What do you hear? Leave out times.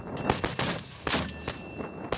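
M252 81mm mortars firing: many sharp reports in quick succession, in two runs with a quieter stretch between them.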